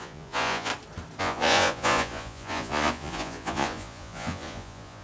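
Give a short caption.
Scuffing footsteps and clothing rustle in a narrow corridor.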